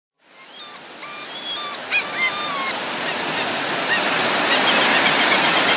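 Surf washing on a beach, fading in after a moment of silence and growing steadily louder, with a few bird calls over it.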